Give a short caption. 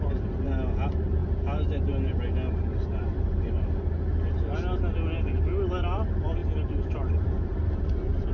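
Steady low drone of a semi truck's cab while driving, engine and road noise running evenly, with faint talk over it.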